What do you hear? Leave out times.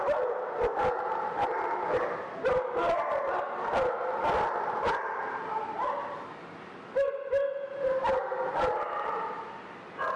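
Several dogs barking, yipping and whining at once, overlapping almost without a break.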